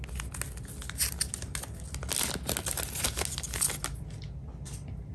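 Crinkly foil booster-pack wrapper crackling in short bursts as the opened pack is handled and the trading cards are slid out of it, with a louder cluster about two seconds in.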